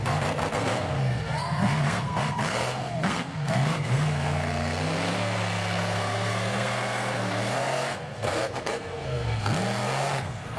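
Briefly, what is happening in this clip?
Monster truck engine revving hard.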